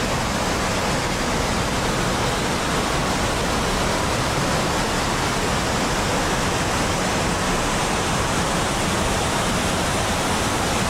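Waterfall rushing: a loud, steady noise of falling water.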